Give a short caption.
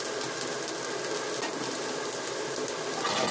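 Sliced fresh shiitake mushrooms sizzling in olive oil in a frying pan over high heat, with scattered faint pops.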